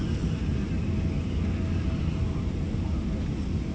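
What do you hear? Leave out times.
Cabin noise of a Boeing 777-300ER on its final approach: a steady deep rush.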